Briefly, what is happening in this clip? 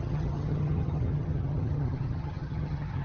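Steady low rumble of city street traffic as cars drive through an intersection.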